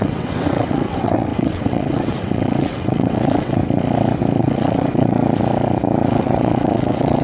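Black-and-white kitten purring steadily while being stroked, the purr growing louder about two and a half seconds in.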